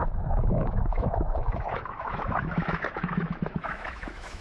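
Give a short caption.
Muffled gurgling and churning of stream water heard from a camera held under the surface.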